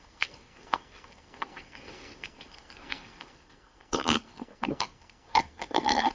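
Mouth sounds of eating: soft, wet clicks of chewing a chicken wing, then, about three and a half seconds in, several louder gulps as water is drunk from a glass mug.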